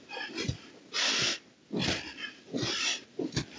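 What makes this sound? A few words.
breathing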